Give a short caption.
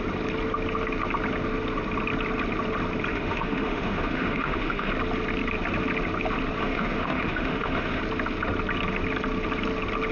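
A 16-foot Sea Ray center-console motorboat running at speed: water rushing and splashing along the hull. Under the water noise there is a steady drone from its 175 hp motor.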